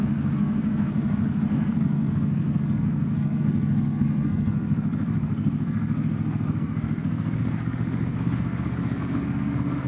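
Car engine running steadily while the car drives along, with road and wind noise. The engine's pitch rises slightly near the end.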